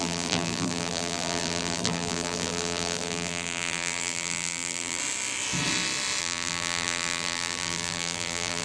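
Workshop machinery noise: a steady hum of several machines, with a higher whine starting about three seconds in and lasting a couple of seconds, and a few knocks, one near the start and one about five seconds in.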